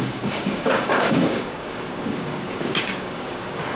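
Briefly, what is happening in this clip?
Light knocks and rustling as a stack of stiff tent-fabric wallet pieces is handled and squared up on a wooden workbench, in three short spells.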